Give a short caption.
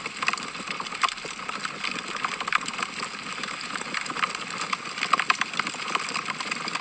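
Wood fire crackling in a fireplace: a continuous stream of small snaps and pops from burning logs, with a few louder pops now and then.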